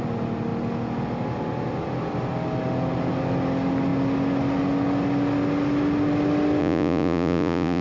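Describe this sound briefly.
The Chrysler 200S's 3.6 Pentastar V6.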